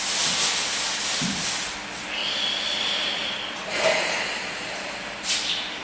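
A man breathing through his nose close to the microphone, with a long hissing exhale about halfway through.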